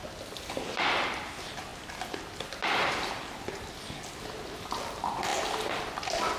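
Two dogs tugging at a whole raw turkey on a tile floor. The carcass hits the tiles with two sharp slaps about two seconds apart, then softer clicks and taps from the dogs' chewing and claws come near the end.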